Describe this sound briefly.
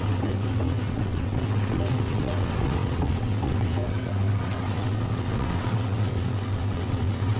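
A red coloured pencil scratching on paper in continuous back-and-forth shading strokes, over a steady low hum.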